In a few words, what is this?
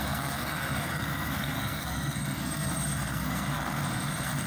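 helicopter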